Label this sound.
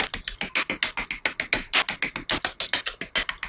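clicks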